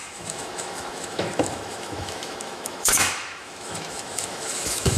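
One sharp strike on the oak chair's wooden frame about three seconds in, with a lighter knock near the end, as the twine end is fastened at its nail; between them, faint handling of the twine and frame.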